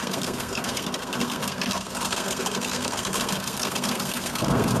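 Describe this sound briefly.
Heavy wind-driven rain pelting window glass in a severe thunderstorm, heard from behind the glass as a dense, rapid rattle.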